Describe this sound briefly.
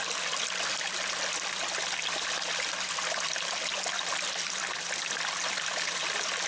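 Steady running water, a stream trickling and flowing without a break, used as the masking sound of a subliminal track.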